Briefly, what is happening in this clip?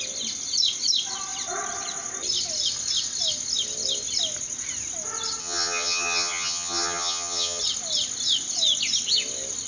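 Outdoor wildlife chorus.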